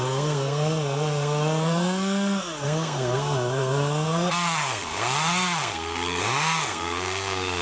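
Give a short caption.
Two-stroke chainsaw cutting through a fallen pine trunk.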